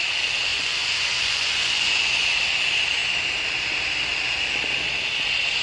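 Steady hiss of foaming coil cleaner being sprayed onto an air-conditioner condenser coil, pushing the dirt out through the fins.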